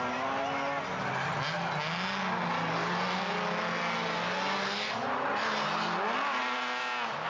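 Drift car engine revving up and down, pitch rising and falling repeatedly, with the tires squealing and skidding under it.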